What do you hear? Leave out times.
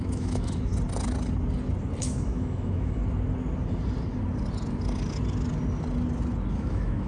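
A cat purring close to the microphone, a steady low rumble.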